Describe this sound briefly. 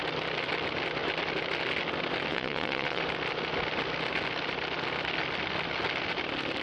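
Dirt-bike engine running steadily under way on a rough track, its pitch rising and falling as the throttle opens and closes.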